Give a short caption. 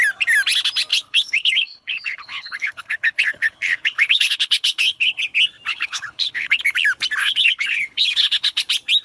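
Red-whiskered bulbul singing.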